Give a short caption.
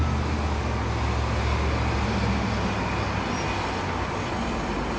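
Road traffic.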